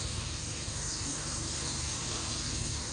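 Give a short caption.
Steady rushing noise with a low hum underneath, even in level throughout.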